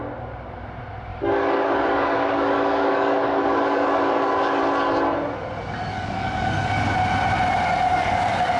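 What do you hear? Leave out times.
CSX freight locomotive's air horn sounding three long blasts for a grade crossing.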